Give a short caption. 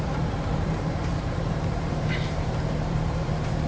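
Steady mechanical hum, with two faint light clicks as a pry bar levers against a Ford Ranger's new front lower ball joint. No knocking comes from the joint: it has no play.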